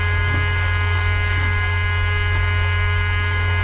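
Steady low electrical mains hum at a low level, otherwise near silence.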